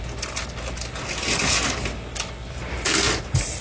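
Costume jewelry being handled: faint clicks, clinks and rustles, with a louder burst of handling noise lasting under half a second about three seconds in.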